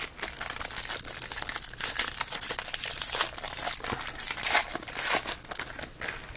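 Silver foil wrapper of a Topps Museum Collection baseball card pack being torn open and crinkled by hand, a dense, irregular crinkling that is loudest in the middle.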